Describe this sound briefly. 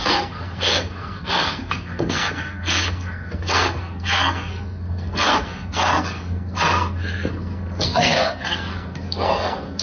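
A man breathing hard from the exertion of burpees.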